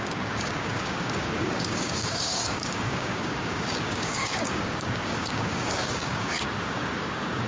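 Small handling noises: a few short, crisp crinkles and clicks over a steady hiss.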